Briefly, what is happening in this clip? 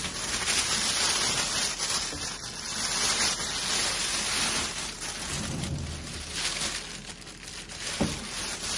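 Clear plastic wrapping crinkling and rustling as it is pulled off a stainless steel waffle maker.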